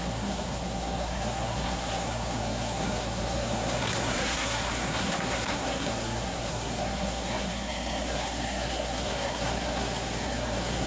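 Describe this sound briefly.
Kubota U35-4 mini excavator's diesel engine running steadily as its bucket digs into wet, muddy soil. A few sharp knocks come through.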